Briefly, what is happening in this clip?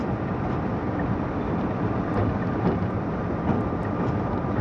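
British Rail Class 24 diesel locomotive 24057, its Sulzer six-cylinder engine running steadily, with sharp clicks scattered at irregular intervals.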